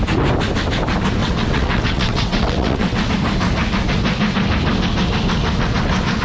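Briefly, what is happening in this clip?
Train hauled by a BR Standard Class 2 steam locomotive running steadily along the line: a continuous rumble and rattle of wheels on the track.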